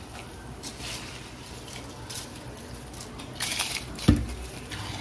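Handfuls of soaked basmati rice dropped into a pot of water at a rolling boil, making a few brief wet splashes over the steady bubbling. A single low thump about four seconds in.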